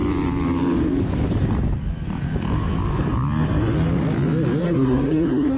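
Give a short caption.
Yamaha YZ two-stroke motocross bike's single-cylinder engine heard from on board, ridden hard.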